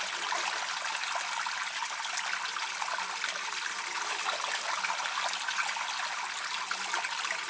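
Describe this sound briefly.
A narrow stream of falling water splashing steadily onto rock, a constant trickling splash.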